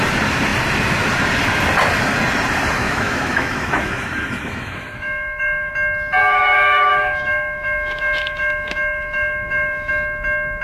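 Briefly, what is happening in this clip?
Freight train grain hopper wagons rolling past with a steady rumble and wheel clatter.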